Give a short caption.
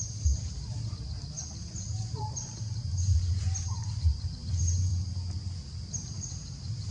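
Tropical forest ambience.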